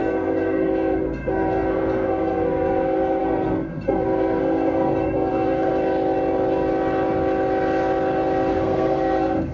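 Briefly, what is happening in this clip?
BNSF diesel freight locomotive's multi-chime air horn blowing long, near-continuous blasts at a grade crossing.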